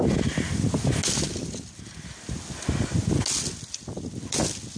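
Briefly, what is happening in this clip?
Fiskars brush axe chopping into dead brush and branches.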